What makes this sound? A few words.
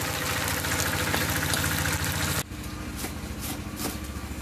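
frying fish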